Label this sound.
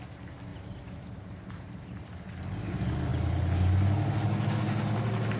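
SUV engine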